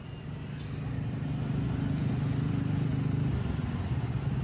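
Diesel engine of an intercity coach bus approaching and passing close by, growing louder over the first three seconds and easing off slightly after, with street traffic around it.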